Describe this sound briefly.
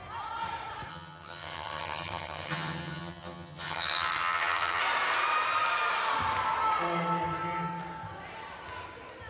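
Indoor volleyball rally on a hardwood gym court: sharp ball contacts and thuds with short sneaker squeaks, under shouting from players and spectators.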